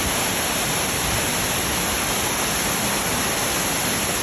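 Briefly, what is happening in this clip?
A waterfall rushing down over rock ledges in a steady, full rush of white water.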